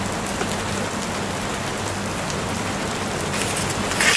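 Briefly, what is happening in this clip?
Steady rain, an even hiss.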